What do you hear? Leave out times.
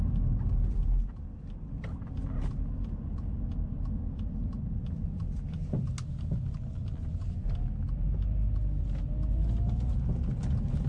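Alfa Romeo 159 on the move: a low engine rumble with road noise, the engine note shifting up and down in pitch.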